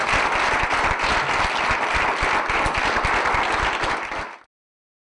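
Audience applauding, loud and steady, cutting off suddenly near the end.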